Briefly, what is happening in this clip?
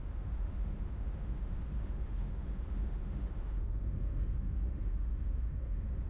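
Car engine and tyre noise while driving along a road, a steady low rumble.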